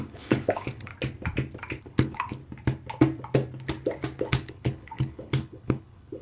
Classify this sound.
Sound effects > Human sounds and actions